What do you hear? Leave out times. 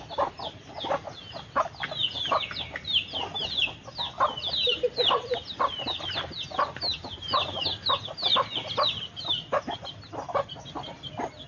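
Chickens clucking and chirping without a break.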